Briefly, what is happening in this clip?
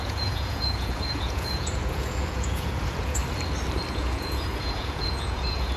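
Small forest brook flowing with a steady rush and trickle of water.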